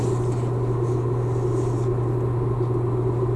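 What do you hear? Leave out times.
Steady low electrical hum of room tone.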